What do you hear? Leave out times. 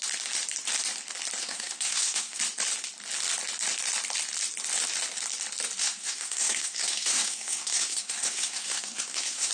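A thin clear plastic bag crinkling as small hands handle and open it: a dense run of small crackles and rustles.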